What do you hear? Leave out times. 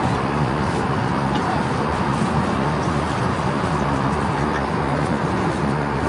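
Steady in-flight cabin noise of an Airbus A380 airliner: a constant rush of engine and airflow.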